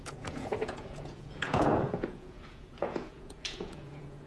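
Refrigerator door being handled and shut, with a dull thud about one and a half seconds in and a few lighter knocks and clicks, over a faint steady low hum.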